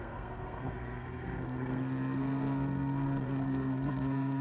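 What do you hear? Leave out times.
Motorcycle engine on a downhill ride.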